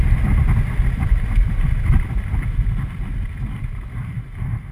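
Honda CBR250R's single-cylinder engine running at low speed, with wind rumbling on the camera microphone; the sound fades away over the last couple of seconds.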